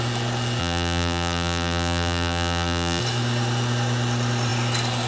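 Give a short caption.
Powered drilling machine running a twist drill bit into a solid copper block.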